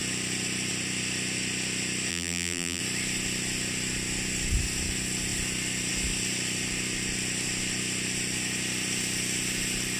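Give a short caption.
A small engine or motor running steadily with an even hum and hiss.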